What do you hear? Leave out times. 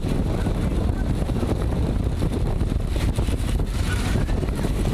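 Steady wind rushing over a bike-mounted action camera's microphone, mixed with the rumble of a track bike's tyres rolling fast on wooden velodrome boards.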